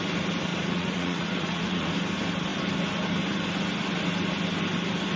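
Small boat engine running steadily at an even, unchanging speed with a constant hum.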